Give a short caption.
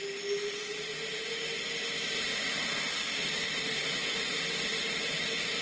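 General Electric J79 turbojet running on a test stand.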